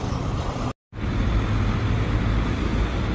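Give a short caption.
City bus engines rumbling steadily as buses idle and pull away past the roadside.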